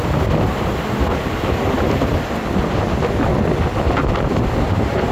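Wind buffeting the microphone over the rumble of a moving tour bus, with a few short knocks and rattles in the second half.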